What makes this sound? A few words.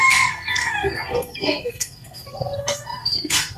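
chicken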